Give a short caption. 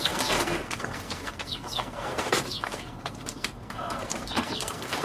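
Rustling, scraping and knocking as a heavy potted cactus, wrapped in a woven plastic shopping bag, is manhandled through a doorway, with a few brief grunts and exclamations.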